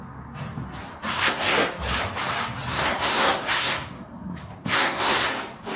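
Shoe scraping and scuffing over a gritty floor: a run of rough scrapes from about a second in, then one more about four and a half seconds in.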